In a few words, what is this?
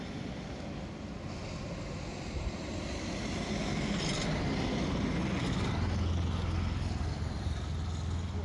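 road traffic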